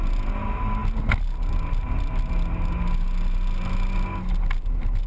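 Car engine running steadily at speed, heard from inside the cabin with road and wind noise. Two short knocks, one about a second in and one near the end.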